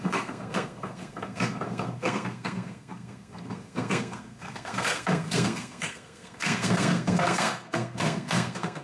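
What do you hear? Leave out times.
Screwdriver working screws out of a microwave's sheet-steel casing: irregular metallic clicks, scrapes and rattles of the panel.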